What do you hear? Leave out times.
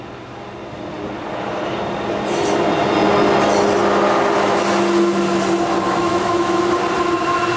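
Loaded coal train passing.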